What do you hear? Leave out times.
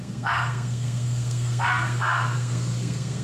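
Twin-tub washing machine's wash motor humming steadily.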